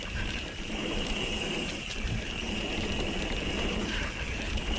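Mountain bike's rear freehub pawls clicking into a steady buzz as the rider coasts downhill, over a low rumble from the tyres on the dirt trail.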